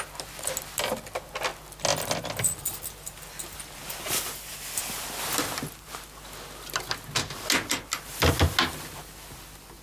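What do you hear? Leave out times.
Rummaging through a wooden cabinet and desk: small clicks, rattles and rustles, broken by a few louder knocks of doors and drawers.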